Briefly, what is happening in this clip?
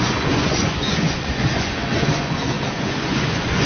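Freight train's tank cars rolling past: a loud, steady rumble with the clatter of steel wheels over rail joints and a few sharp clicks.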